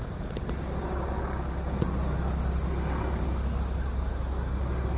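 Steady low engine rumble under general outdoor noise, with one short sharp click about two seconds in.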